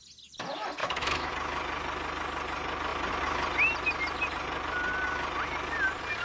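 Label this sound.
tractor engine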